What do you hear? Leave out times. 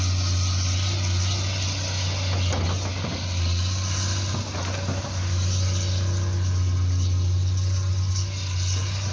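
Hydraulic excavator's diesel engine running steadily with a deep, even hum, broken by a few short knocks.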